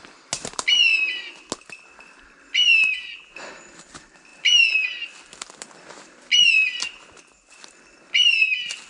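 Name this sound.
dog beeper collar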